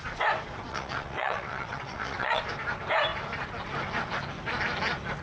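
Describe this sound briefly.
A flock of white domestic ducks quacking on a pond, first as a dense chorus.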